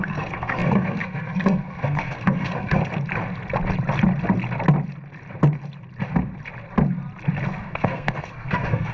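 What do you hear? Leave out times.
Water splashing and rushing close against a board-mounted camera as a stand-up paddleboard is driven hard through choppy water, with irregular splashes from the paddle strokes and the board's nose slapping the water.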